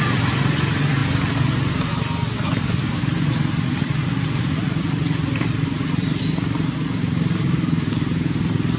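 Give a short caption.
A steady low motor drone runs throughout.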